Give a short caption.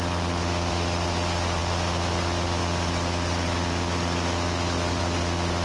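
Cessna 172's piston engine and propeller running steadily in flight: a constant low drone with even overtones that holds the same pitch and loudness throughout.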